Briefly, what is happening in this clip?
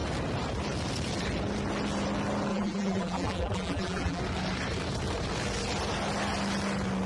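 Ford F-250 pickup's engine revving hard as the truck spins donuts in snow.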